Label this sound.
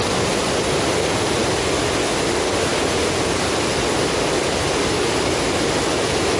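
waterfall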